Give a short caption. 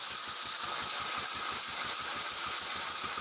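Vertical band sawmill running and ripping a long wooden plank lengthwise: a steady high whine over a rapid, even low beat from the machine's drive.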